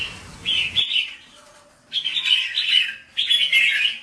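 Caged red-whiskered bulbul singing in short, bright, chirpy phrases: a brief one about half a second in, then two longer runs from about two seconds in.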